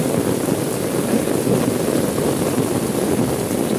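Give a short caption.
Steady heavy rain pattering on a car's windows and roof, heard from inside the cabin.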